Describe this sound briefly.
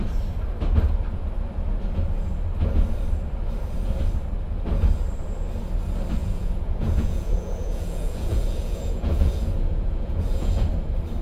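Nissan Diesel PE6HT03 diesel engine of the Akechi 10 railcar working as the car climbs a grade and loses speed, heard from inside the car.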